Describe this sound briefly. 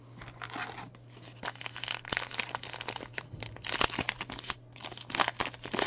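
A trading card pack's wrapper being torn open and crinkled in the hands.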